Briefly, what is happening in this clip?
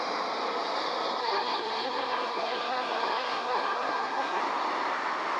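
Airbus A380's Rolls-Royce Trent 900 jet engines at taxi power.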